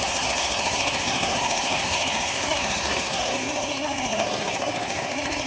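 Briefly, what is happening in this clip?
Fishing boat's engine running steadily at sea.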